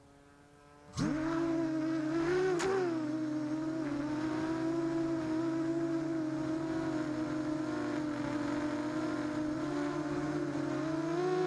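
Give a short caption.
ZMR250 racing quadcopter's four brushless motors and propellers, picked up by its onboard keychain camera.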